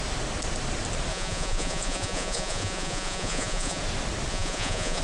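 Keystrokes on a computer keyboard: short, sharp clicks a few at a time at irregular intervals as code is typed.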